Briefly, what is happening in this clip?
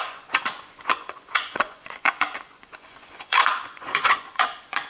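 Scissors cutting a thin aluminium drink can along a marked line.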